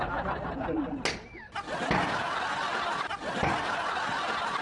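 Girls giggling and laughing, with a few sharp smacks: one just over a second in, one about two seconds in and one near four seconds in.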